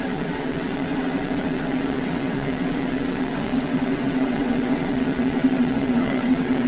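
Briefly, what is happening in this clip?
Steady low hum from a parked police patrol car, one even tone with overtones.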